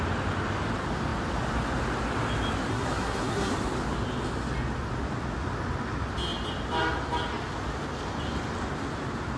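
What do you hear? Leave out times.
Steady road traffic noise from a seafront road.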